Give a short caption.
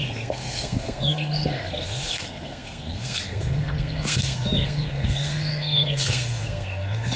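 Small birds chirping and singing, with scattered rustles and clicks, over a low hum that steps back and forth between two pitches.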